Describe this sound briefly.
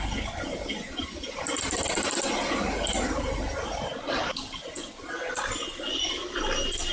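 Scattered computer mouse clicks.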